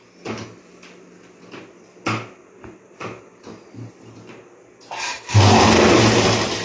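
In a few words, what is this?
sewing machine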